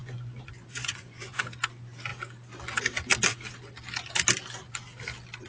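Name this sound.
clicks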